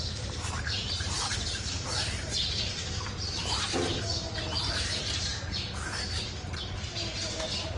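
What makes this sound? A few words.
vegetable peeler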